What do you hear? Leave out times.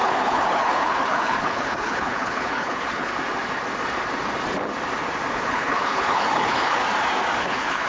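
Steady tyre and road noise of a car cruising at freeway speed, heard from inside the cabin, swelling louder a few times as vehicles pass alongside.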